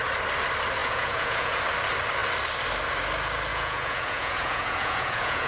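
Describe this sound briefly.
Diesel engine of a heavy eight-wheeled military truck running steadily as the truck drives slowly past.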